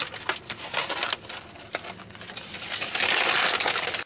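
Rustling and crinkling of a bag being handled, with scattered small clicks and knocks. A louder, longer rustle comes near the end, then the sound cuts off suddenly.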